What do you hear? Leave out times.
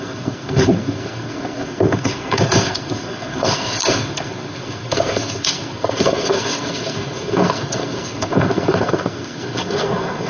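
Fingers handling and turning a cardboard product box: scattered taps, scrapes and rubs on the cardboard.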